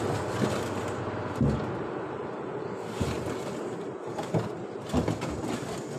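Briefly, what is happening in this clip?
Aluminium transmission case and parts of a CVT scraping and clunking on a steel workbench as they are handled.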